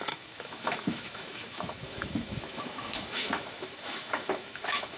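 Irregular metal clicks and knocks of a socket wrench being worked onto a 10 mm bolt deep in an engine bay, with one sharper clink about three seconds in.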